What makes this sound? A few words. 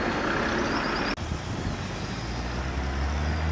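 diesel locomotive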